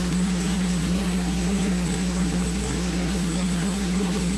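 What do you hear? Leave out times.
Steady electrical mains hum.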